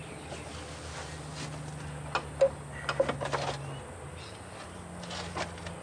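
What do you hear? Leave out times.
Steady high-pitched insect drone, with a few sharp clicks and knocks from hands working on the tractor's battery and engine-bay parts.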